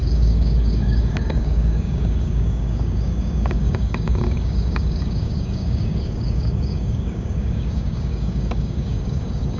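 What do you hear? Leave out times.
Outdoor ambience.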